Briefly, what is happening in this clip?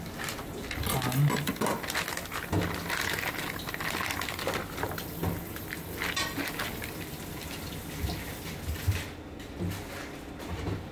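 Dishes and utensils clattering on a stainless steel counter: a string of irregular knocks and clinks.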